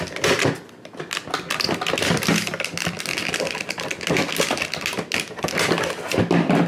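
Scissors snipping and clear plastic packaging crinkling as a small action figure is cut free, a run of irregular clicks and crackles.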